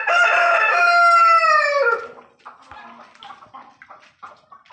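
Desi rooster crowing once, a loud call of a little over two seconds that drops in pitch at the end, followed by faint clucking from the flock.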